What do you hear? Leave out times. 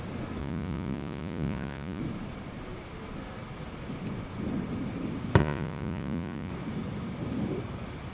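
Two distant explosion booms over steady outdoor background noise.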